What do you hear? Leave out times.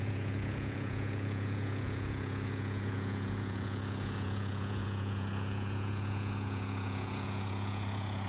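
Modified pulling tractor's engine running hard under load as it drags the weight sled.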